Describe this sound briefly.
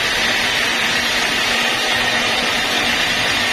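Band sawmill blade cutting lengthwise through a large Javanese red-wood log: a loud, steady, hissing whine of the blade in the wood over the machine's drive.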